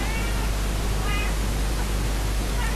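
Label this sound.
cat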